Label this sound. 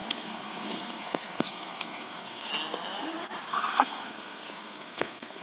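cow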